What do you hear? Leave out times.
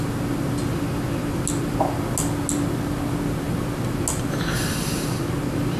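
Scattered sharp clicks, a dozen or so at uneven intervals.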